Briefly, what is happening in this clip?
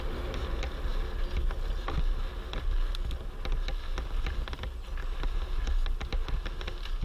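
A mountain bike ridden fast down a rough dirt and forest trail, heard from the rider's action camera. A steady rumble of wind on the microphone runs under frequent knocks and rattles as the bike goes over bumps.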